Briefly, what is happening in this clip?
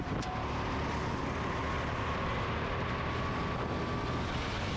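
SODI RT10 rental go-kart engine running hard, heard from the onboard camera as loud, steady engine and wind noise. Its pitch rises and falls gently as the kart speeds up and slows.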